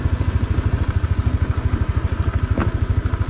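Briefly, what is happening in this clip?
Small moped engine running while it is ridden.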